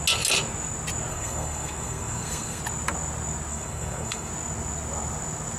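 A few light clicks as a drill bit is turned and seated in the Jeep Wrangler YJ's turn-signal switch, the sharpest about four seconds in, over a steady high-pitched whine and a low hum.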